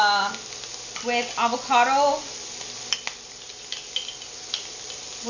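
Diced pork, onions, garlic and broccoli frying in ghee in a skillet: a steady sizzle with a few sharp pops and crackles.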